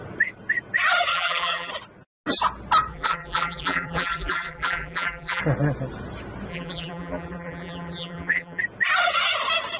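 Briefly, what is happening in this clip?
A flock of strutting domestic turkey toms gobbling, calls from several birds overlapping in runs of quick rattling strokes.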